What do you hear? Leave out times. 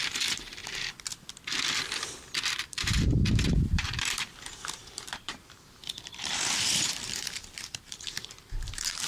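Plastic parts bags crinkling and tearing as they are opened and handled, with small plastic building pieces tipped out into a clear plastic tray.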